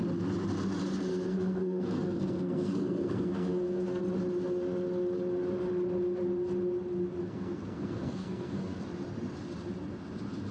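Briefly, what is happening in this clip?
Railroad tank cars rolling past, their steel wheels clicking over the rail joints with a steady low hum underneath.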